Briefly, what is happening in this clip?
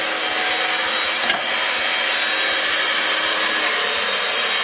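Electric hand mixer running steadily, its beaters whisking pancake batter in a bowl: a constant motor whine.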